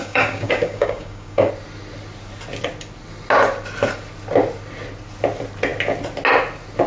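Chef's knife scraping chopped bell peppers off a wooden cutting board into a bowl: a string of irregular scrapes and knocks of the blade on the board, with pieces dropping into the bowl.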